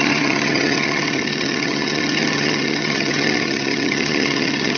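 Stihl MS 381 chainsaw's two-stroke engine running at a steady speed without revving.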